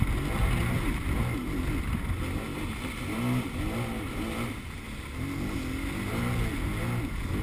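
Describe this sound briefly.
Sea-Doo personal watercraft engine running under way, its pitch rising and falling as the throttle changes, over the rush of water.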